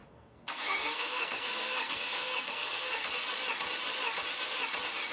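A 2001 Chevy Cavalier's 2.2-litre engine is cranked over by its starter with the spark plugs removed for a compression test, so it does not fire. The whirring starts about a second in, rises and falls regularly, and cuts off abruptly.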